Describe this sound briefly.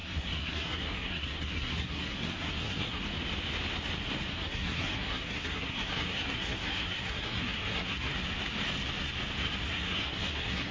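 Long container freight train hauled by an electric locomotive rolling past: a steady, continuous rumble of wheels on rail with no breaks or distinct clanks.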